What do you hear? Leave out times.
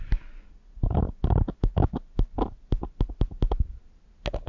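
Scratching and tapping right on a handheld digital recorder's bare microphone: crackly clicks and scratchy noise in bursts over a deep handling rumble, with short pauses between bursts.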